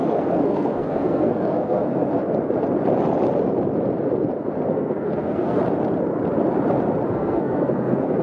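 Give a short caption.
Wind buffeting the microphone: a loud, steady rushing noise with no clear strokes or tones.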